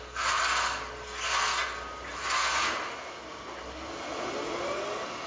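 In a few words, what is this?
metal scraping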